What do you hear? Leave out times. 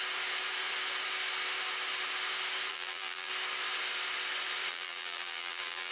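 Vacuum cleaner running steadily, its hose nozzle drawn over a cockatoo's feathers: a loud, even rushing hiss with a steady hum under it.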